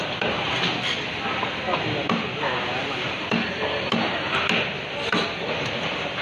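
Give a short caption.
Knife and cleaver strokes on a thick round wooden chopping block as a sea eel is cut and filleted: about a dozen sharp, irregularly spaced knocks over a steady background din.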